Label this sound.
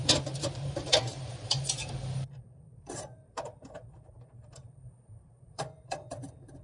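hand tools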